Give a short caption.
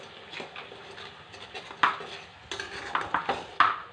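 Steel spoon scraping and knocking against a metal kadai as turmeric powder is stirred into onion paste frying in oil, over a low sizzle.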